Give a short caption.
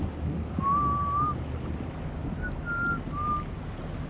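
Wind on the microphone over a low steady rumble from a passing motorboat.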